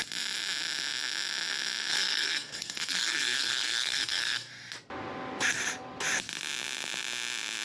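MIG wire-feed welding arc crackling and hissing steadily on steel, in several runs of a few seconds each with short breaks where the trigger is released.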